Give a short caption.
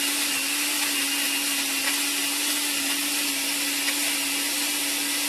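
Countertop glass-jar blender running at a steady speed, blending a pale creamy drink made with coconut oil, with an even motor hum and whir.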